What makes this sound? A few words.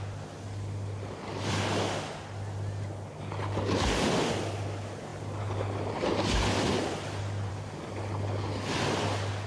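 waves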